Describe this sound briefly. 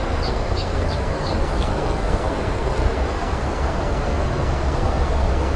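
Creek water pouring over a low concrete weir, a steady rushing noise.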